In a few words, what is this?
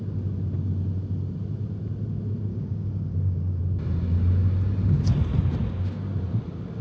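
car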